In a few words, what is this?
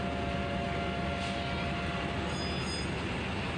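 train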